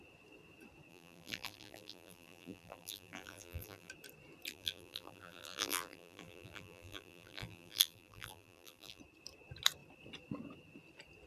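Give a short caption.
Close-up chewing and eating of fish curry with rice: wet mouth sounds with many sharp, uneven clicks. A faint steady high whine sits underneath.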